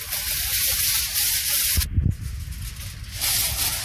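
Aluminium foil crinkling and rustling as it is handled and pressed over a chicken on an oven tray, in two stretches with a short pause about two seconds in. A couple of soft low knocks come with it.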